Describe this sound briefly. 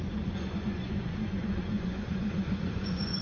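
Thai State Railway diesel railcar train passing slowly at close range.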